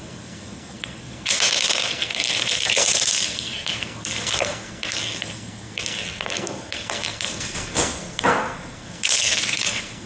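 Mini hockey toy in play on a wooden floor: sharp clacks of the little stick striking the pucks, with short scrapes, in a quick irregular series starting about one and a half seconds in.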